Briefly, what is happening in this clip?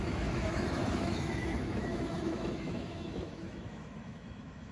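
Double-stack intermodal freight cars rolling past at speed, a steady loud rumble of steel wheels on rail.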